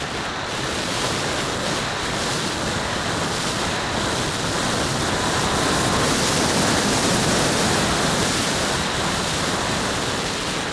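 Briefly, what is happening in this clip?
Electric hotliner's motor and propeller running under power with a steady tone over rushing air as the plane climbs, heard from an onboard camera.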